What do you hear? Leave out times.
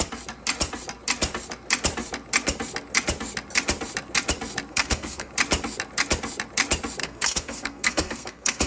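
2½ HP Worthington single-cylinder kerosene flywheel engine running on its throttle governor.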